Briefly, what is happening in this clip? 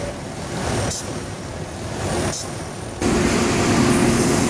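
UBE Model 91ALS bread autoloader and its conveyors running.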